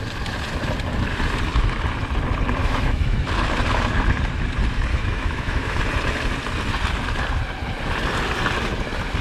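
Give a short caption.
Wind buffeting the camera microphone with the rolling rumble and rattle of a mountain bike descending a loose dirt trail at speed.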